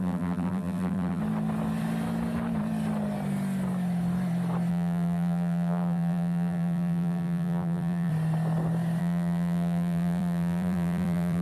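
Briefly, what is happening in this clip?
Yamaha 300 motorcycle's parallel-twin engine running on a circuit lap, heard from an on-bike camera.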